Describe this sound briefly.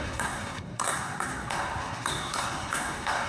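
Table tennis rally.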